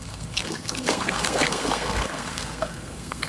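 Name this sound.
pool water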